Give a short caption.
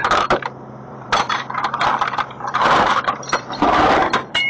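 Engine idling with a steady hum under repeated, irregular loud bursts of metal clanking, rattling and scraping as chains and burnt wreckage are handled.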